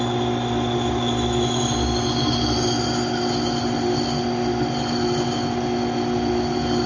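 Tormek T8 wet grinder running with a steady electric motor hum while a hatchet edge is held against its turning stone.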